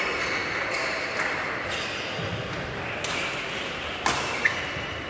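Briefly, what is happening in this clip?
Badminton rally: rackets striking the shuttlecock in sharp clicks at irregular intervals, with shoes squeaking on the court floor.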